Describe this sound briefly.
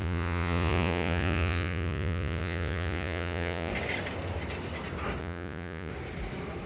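A road vehicle passing in the open lane.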